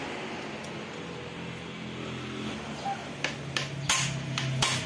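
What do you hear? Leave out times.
Hammer blows on a hand impact driver seating the bolt of a Yamaha Mio engine's oil pump gear.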